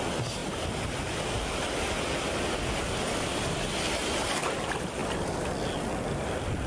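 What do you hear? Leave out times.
Steady rush of surf washing over a shallow reef flat, with wind buffeting the microphone.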